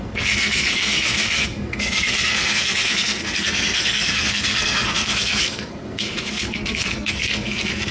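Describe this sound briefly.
A small stiff-bristled cleaning brush scrubbing a wet plastic comb.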